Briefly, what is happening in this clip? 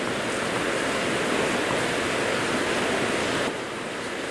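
Steady loud rushing noise.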